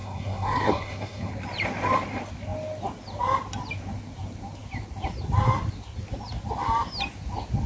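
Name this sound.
chicken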